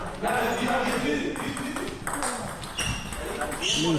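Table tennis balls clicking off bats and the table in quick, irregular rallies, over background voices.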